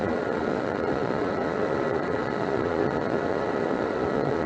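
Steady whooshing background noise with a few faint steady hum tones, unchanging throughout, like a fan or blower running in the shop.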